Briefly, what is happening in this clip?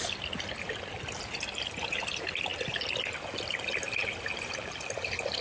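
Small shallow creek trickling and babbling over stones and debris, faint and continuous.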